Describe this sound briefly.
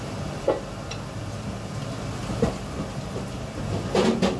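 Restaurant work noise.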